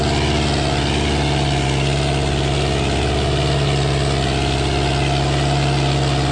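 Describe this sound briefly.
Sonalika DI-750 III tractor's diesel engine running steadily and loudly under load as it pulls a harrow.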